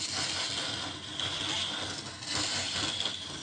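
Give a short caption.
Hand-held flat steel scraper cutting a spinning wooden blank on a wood lathe.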